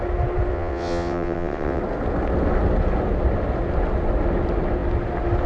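RadRunner e-bike's rear hub motor whining steadily as the bike rides under pedal assist at about 15 mph, with wind rumble on the microphone. A brief hiss about a second in.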